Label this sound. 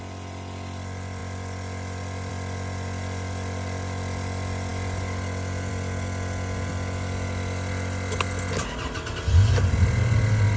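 air compressor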